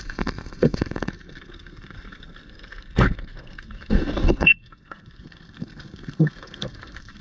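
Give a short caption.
Water gurgling and sloshing around the camera in irregular swells, with a few sharp knocks.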